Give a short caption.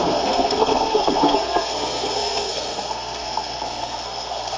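Underwater sound of a scuba diver breathing through a regulator.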